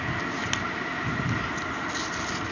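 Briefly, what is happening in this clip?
Steady background hum with a faint high whine, over which come soft crinkles and rustles of origami paper being creased and folded by hand, with a few dull bumps against the tile floor.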